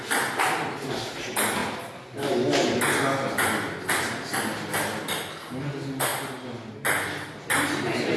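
Table tennis rally: a plastic ball struck back and forth by rubber paddles and bouncing on the table, sharp clicks at about two to three a second.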